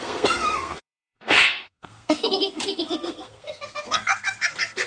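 A person laughing in a quick run of bursts, starting about two seconds in. Before it comes about a second of waves washing against rock.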